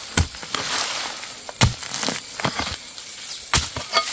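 Blade chopping into bamboo shoots: four sharp chops about a second and a half apart, the second the loudest, with light rustling in between.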